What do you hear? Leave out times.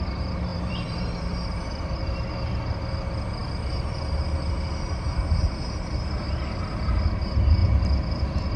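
An insect trilling steadily in a high, pulsing tone.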